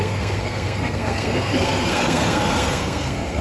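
A steady low hum, like a motor running nearby, under an even rush of outdoor noise, with faint voices in the background.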